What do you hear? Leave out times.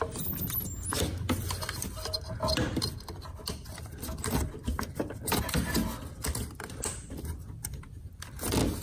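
Scattered small plastic clicks and knocks of ignition coils being seated and their wiring connectors pushed on and clicked home, locking tabs pressed in.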